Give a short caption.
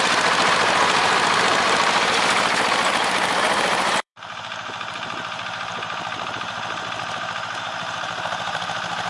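Ursus C-330M tractor's two-cylinder diesel engine running steadily.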